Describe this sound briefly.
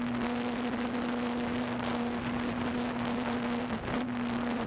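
RC model airplane's motor and propeller running at a steady pitch, heard from the onboard camera, with air rushing over the microphone.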